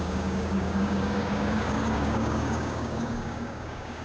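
Car driving along a road: a steady engine hum with road noise that slowly fades down.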